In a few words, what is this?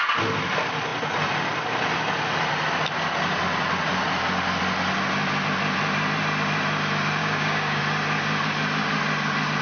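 motorcycle engine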